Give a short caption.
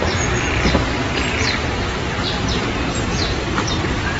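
Small birds chirping: many short, high calls that fall quickly in pitch.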